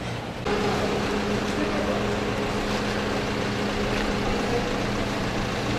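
Steady mechanical hum under a broad rushing noise, which steps up suddenly about half a second in.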